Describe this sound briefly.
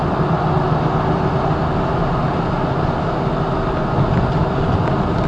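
Semi truck cruising on the highway, heard from inside the cab: a steady diesel engine drone over tyre and road noise.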